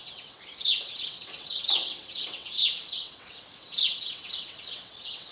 Carrer Tramuntana, Bellcaire d'Empordà, Girona, Espagne - Bellcaire d'Empordà, Girona, Espagne
Bellcaire d'Empordà, Girona, Espagne
Ambiance du matin
Prise de sons : JF CAVRO - ZOOM H6